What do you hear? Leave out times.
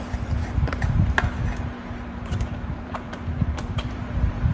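Screwdriver tip and fingers pushing wiring into the aluminium wire channel of an e-bike battery tray: faint scattered clicks and scrapes with soft handling knocks.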